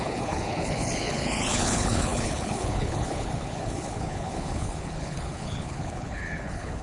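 Running rumble of an express train of ICF passenger coaches on the track, fading slowly as the train draws away.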